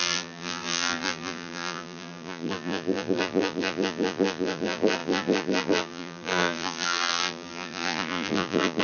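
Craft knife blade scraping excess cardboard off the edge of a book cover board in rapid short strokes, several a second, with one longer, louder scrape about six and a half seconds in.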